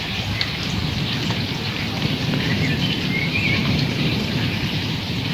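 Steady rain falling, with a low rumble of distant thunder from a thunderstorm that grows slightly louder toward the end.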